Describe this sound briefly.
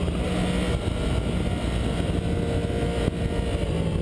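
Onboard sound of a 2009 Yamaha R1's crossplane inline-four engine being ridden hard: the engine note falls as it slows for corners and climbs again as it accelerates out, several times over, under steady wind rush.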